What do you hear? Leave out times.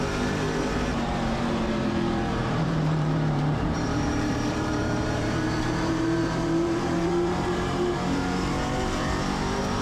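Race car engine at racing speed, its pitch climbing steadily along each straight and dropping sharply as the driver lifts for the turns.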